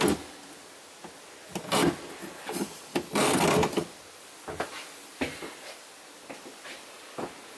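Pull-out spray head and hose of a chrome washbasin mixer tap being drawn out and handled: rubbing and clunking, with a sharp knock about one and a half seconds in as the loudest sound and a longer rub a second later, then a few faint clicks.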